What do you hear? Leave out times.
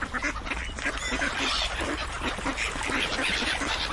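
A group of ducks quacking, many short quacks overlapping in a steady, unbroken chorus.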